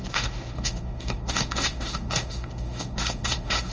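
Oracle cards being handled on a tabletop: a run of light clicks and taps from long fingernails against the cards, the sharpest about a third of a second in.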